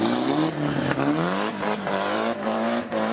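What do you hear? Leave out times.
Tuned car engines revving as the cars pull away one after another, the pitch rising and falling with each blip of the throttle.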